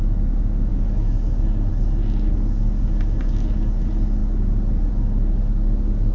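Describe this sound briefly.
Car driving, with road and engine rumble under a steady hum.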